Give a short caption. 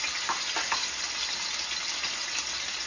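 Chicken breasts frying in hot oil in a stainless steel skillet: a steady sizzle that swells louder at times. There are a few sharp clicks over it.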